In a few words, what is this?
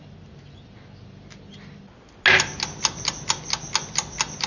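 ticking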